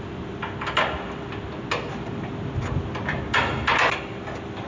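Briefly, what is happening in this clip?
Nuts and bolts being fitted and tightened on a steel hospital bed frame as the wheel legs are bolted on: irregular metal clicks, clinks and knocks.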